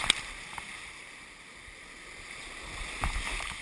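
Whitewater rapids rushing around a kayak, heard close up from a camera mounted on the paddler with water splashing against it. Sharp splashes just after the start, and a louder burst of splashing and buffeting about three seconds in.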